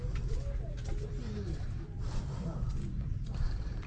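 Birds calling in short, bending calls, mixed with faint voices, over the low rumble of someone walking with the camera.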